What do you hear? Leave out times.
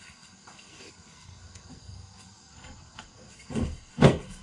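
Steady insect chirring in the background.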